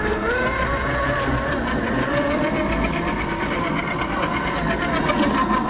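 Small brushed electric motor and gear drive of a 1/10-scale Axial SCX10 II RC crawler whining, its pitch rising and falling with the throttle.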